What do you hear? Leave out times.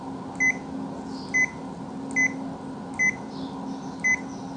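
Ricoh MP 301 copier's touchscreen control panel giving a short confirmation beep at each key press, eight beeps at irregular intervals, over a steady low hum.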